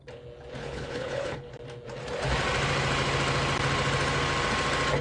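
Electric sewing machine stitching a seam: it runs quieter for about two seconds, then louder and steady, and stops suddenly near the end.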